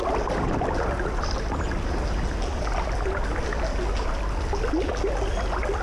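Stream water flowing past, a steady rush with small splashes and trickles close by.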